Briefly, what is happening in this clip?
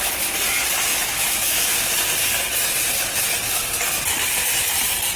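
Metal shopping cart pushed over pavement, its wheels and wire basket rattling steadily.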